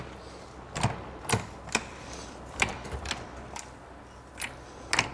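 About ten short, sharp clicks at uneven intervals from a sausage-type caulking gun being pumped to lay beads of sealant.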